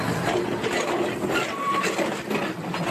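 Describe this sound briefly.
A train running along the tracks, with a steady, even noise throughout.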